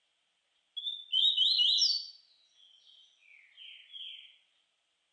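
Caged songbird singing one short phrase: a loud run of quick, rising notes starts about a second in, then trails off into softer falling notes.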